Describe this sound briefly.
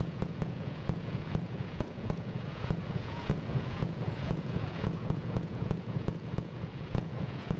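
Fireworks display going off continuously.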